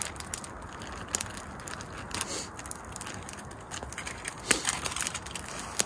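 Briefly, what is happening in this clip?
Wood campfire crackling with frequent small snaps.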